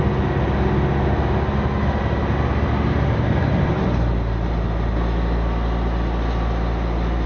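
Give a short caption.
Bus engine running with road noise, heard from inside the passenger cabin as it drives along.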